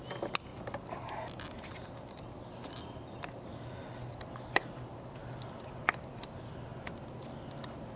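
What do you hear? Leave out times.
Sharp plastic clicks and rattles of ignition coil-pack wiring connectors being handled and unplugged by hand.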